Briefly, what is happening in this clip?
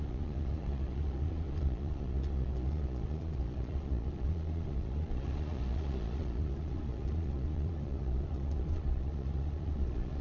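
Steady low road and engine rumble inside the cabin of a 2001 Suzuki Swift (1.3-litre four-cylinder) driving on a slushy, snow-covered road, with a faint engine hum coming and going.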